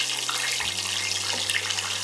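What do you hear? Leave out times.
Marinated chicken pieces deep-frying in a pan of hot oil: a steady sizzle with scattered crackles and pops.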